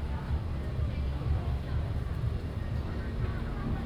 中福黃昏市場, Zhongli Dist. - Evening market
walking in the Evening market, traffic sound
Taoyuan City, Taiwan, August 2017